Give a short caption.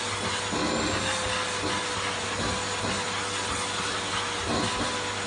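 Vacuum cleaner running steadily with a constant motor whine, its hose nozzle being drawn over a French bulldog's coat.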